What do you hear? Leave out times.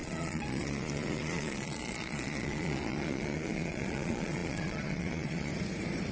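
Dense traffic of many small motorcycles and scooters riding past close by, their engines running together in a steady drone.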